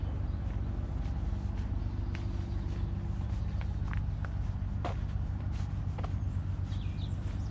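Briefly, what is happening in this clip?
Small birds chirping in short bursts a few times, over a steady low rumble that carries the most sound, with faint scattered ticks.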